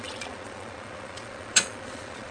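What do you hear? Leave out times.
Kitchen handling sounds.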